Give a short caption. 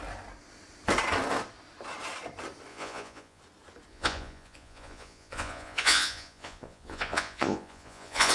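Hand-lever bench shear cutting thin 0.5 mm brass sheet, with its blades freshly repolished.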